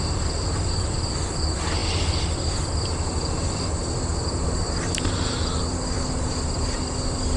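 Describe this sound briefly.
Steady high-pitched insect-like trilling at two pitches over a low background hum.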